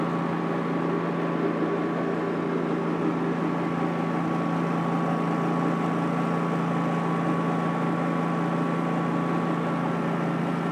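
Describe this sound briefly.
Pressure washer engine running at a steady drone, with the hiss of water spraying from a surface cleaner onto concrete.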